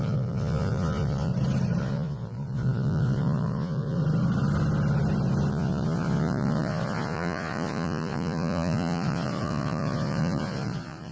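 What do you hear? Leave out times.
A car engine running, its pitch slowly rising and falling, with voices over it.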